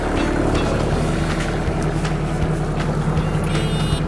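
JCB mini excavator's diesel engine running steadily, its low hum growing slightly stronger about a second in.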